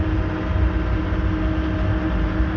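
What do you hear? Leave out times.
Cummins 6BT 12-valve diesel of a Dresser 515 wheel loader running under throttle while driving, heard from inside the cab with a heavy low rumble.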